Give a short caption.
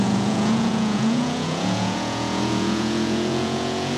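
Competition pulling vehicle's engine at full throttle during a pull.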